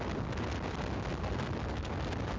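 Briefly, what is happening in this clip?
Steady wind buffeting the microphone over the running rumble of an Indian Railways passenger train moving at speed, heard from an open coach door or window.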